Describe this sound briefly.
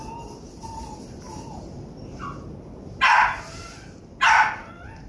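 Small dog barking at a deer.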